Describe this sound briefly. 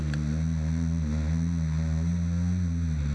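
Dirt bike engine revving, its pitch rising and falling with the throttle.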